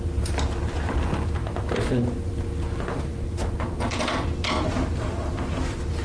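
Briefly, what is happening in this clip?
Classroom room tone with a steady electrical hum, broken by short stretches of faint, indistinct voice.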